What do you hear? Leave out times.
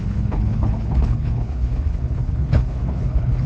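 Volkswagen Kombi's water-cooled inline-four engine pulling hard in first gear up a steep dirt road, the van heavy with water tanks.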